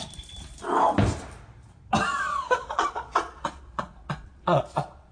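A pug barking in a string of short, sharp barks, about two a second, after a longer noisy burst about half a second in.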